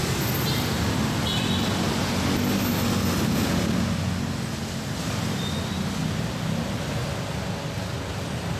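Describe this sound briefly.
Busy road traffic close by: cars, vans and motorcycles passing with engines running and tyres on the road, a steady rumble.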